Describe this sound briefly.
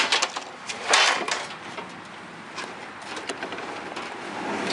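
Emptied refrigerator cabinet scraping and knocking against a pickup truck bed as it is wrestled in, in irregular bursts of clatter with quieter pauses between them.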